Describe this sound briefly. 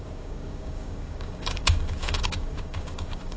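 Plastic 5x5 speed cube turned slowly by hand, its layers clicking and clacking as they rotate.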